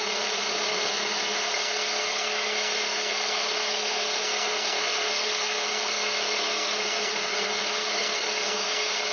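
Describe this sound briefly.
Milling machine running at its slowest spindle speed, a steady machine hum and whine, while a 1/8-inch drill bit is hand-fed into hardened steel.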